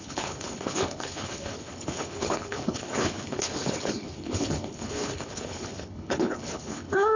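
Plastic bubble-wrap packaging crinkling as it is cut with scissors and pulled apart, in irregular sharp crackles.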